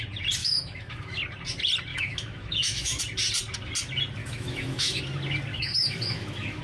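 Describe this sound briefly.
Budgerigars chirping and chattering, with many short, sharp calls in quick succession throughout, over a steady low hum.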